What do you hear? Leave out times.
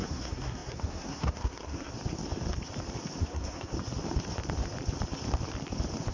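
Dishwasher wash cycle heard from inside the tub: jets of water from the spray arms splash and drum against the camera housing and the dish racks in a steady, churning rush.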